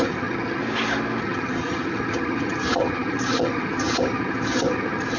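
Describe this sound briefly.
Chef's knife dicing a shallot on an end-grain wooden cutting board.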